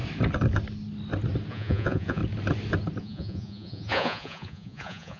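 A hooked fish splashing among lily pads as it is reeled in on a baitcasting rod: a run of short splashes and knocks, with a bigger splash about four seconds in.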